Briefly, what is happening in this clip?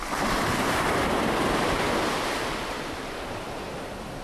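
Rushing noise like ocean surf.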